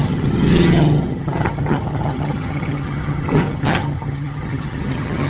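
Touring motorcycle's engine passing close by in the oncoming lane, swelling to its loudest about half a second in and then fading. Steady car road noise follows, with a few short knocks.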